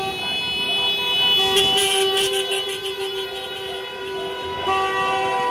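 Car horns blaring in a slow street convoy, several held long blasts overlapping. A brief burst of noise comes about one and a half seconds in.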